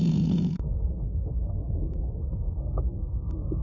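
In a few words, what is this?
underwater ambience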